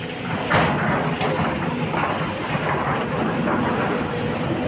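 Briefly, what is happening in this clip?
Sany excavator's engine and hydraulics running steadily under load.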